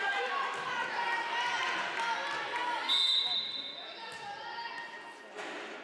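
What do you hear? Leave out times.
Players and spectators calling out in a reverberant gym.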